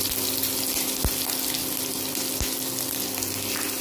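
Hot oil sizzling around mustard seeds, cumin, green chillies and grated ginger in a steel pan, with scattered sharp pops as the seeds crackle. Two pops stand out, about a second in and again past halfway. A steady low hum runs underneath.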